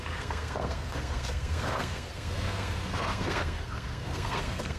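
Toyota Sequoia's V8 engine running low and steady at crawling speed, with short crunching swells about once a second as the tyres climb over loose rock.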